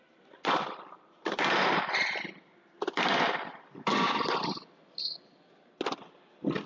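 Squash rally: sharp cracks of racket strikes and the ball hitting the court walls, about six loud hits at uneven intervals, each with a short echoing ring. A brief high squeak sounds between hits.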